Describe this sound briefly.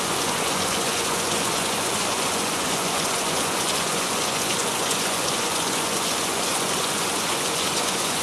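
Steady rain ambience: a constant, even patter of many drops that does not let up or change.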